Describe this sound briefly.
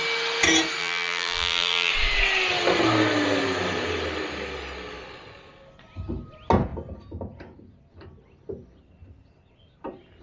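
5-inch angle grinder grinding the square-cut end of a steel section to a curve so it fits a round pipe: the motor runs at a steady pitch while the grinding noise swells and drops as the disc bites.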